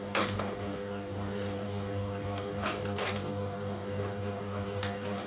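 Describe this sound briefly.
Scattered sharp taps and knocks.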